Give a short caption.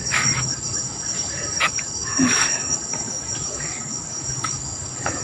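Steady high-pitched chorus of insects in tropical forest, with a few faint footsteps or scuffs on the trail.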